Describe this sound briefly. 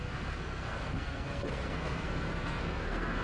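Land Rover Discovery 2's Td5 five-cylinder turbodiesel engine running at low speed as it wades through shallow water.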